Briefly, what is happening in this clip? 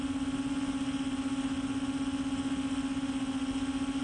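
MJX Bugs 5W quadcopter's brushless motors and propellers running with a steady, loud hum, heard from the camera on board.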